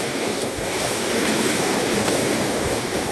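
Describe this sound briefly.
Sea surf washing steadily over rocks and through a rock pool, with wind buffeting the microphone.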